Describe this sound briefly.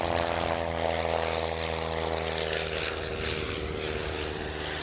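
Single-engine propeller light aircraft flying low passes one after another, their piston engines and propellers droning. The pitch falls as each plane goes by, and the sound changes abruptly between passes.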